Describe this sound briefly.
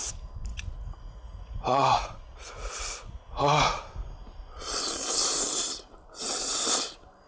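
A man slurping up fire noodles in two long noisy slurps.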